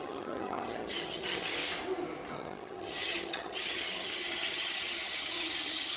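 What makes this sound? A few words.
air gun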